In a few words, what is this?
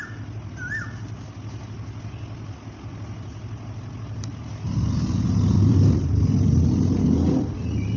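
rumble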